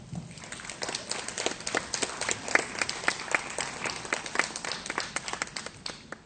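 Audience applauding for about six seconds, then stopping fairly suddenly.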